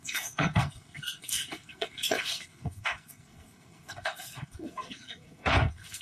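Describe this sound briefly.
Amaranth greens cooking in oil in a lidded pan on a gas stove: irregular crackles and pops.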